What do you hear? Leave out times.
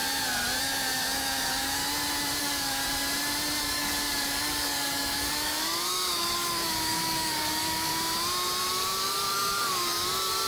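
GEPRC Cinelog 35 FPV drone's motors and propellers buzzing in flight.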